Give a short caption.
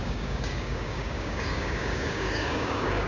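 Street traffic noise: a steady rumble.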